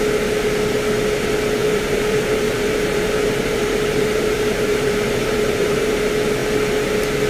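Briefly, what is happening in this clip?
Hot air rework station blowing at a reduced airflow setting through a 9 mm nozzle: a steady fan hum with one constant tone, while solder is wicked off a BGA chip's pads.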